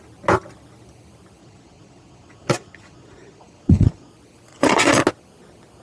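Separate clicks and knocks from a socket ratchet finishing the nuts on a stainless steel slow cooker base, then being lifted off and set down. The busiest handling comes four to five seconds in, as a short cluster of clatters.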